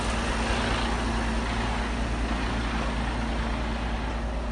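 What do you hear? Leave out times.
Mercedes-Benz semi-truck's diesel engine running as the truck creeps past at close range, with tyre noise.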